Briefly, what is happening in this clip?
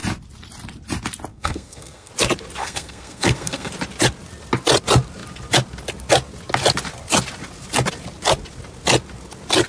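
Slime squished and poked by hand, giving sharp wet clicks and pops.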